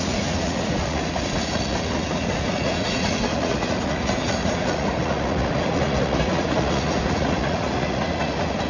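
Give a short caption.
Freight train's cars rolling past on a curve, steady wheel noise with clicks over the rail joints.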